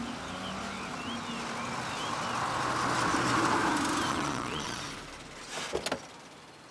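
Vintage black sedan driving past on a paved road, its engine and tyre noise swelling to a peak about three and a half seconds in and fading away, with birds chirping. A sharp click about five and a half seconds in, as the car door latch opens.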